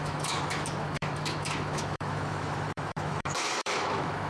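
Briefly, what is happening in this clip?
A boat's engine running steadily as a low hum under a broad rushing noise, with short bursts of hiss.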